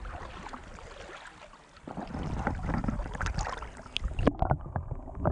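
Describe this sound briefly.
Lake water splashing and sloshing against a camera held at the surface by a swimmer.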